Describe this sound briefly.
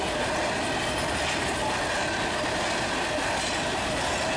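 Freight train of loaded covered hopper cars rolling past, its wheels clattering and squealing on the rails.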